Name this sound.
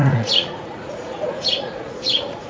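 bird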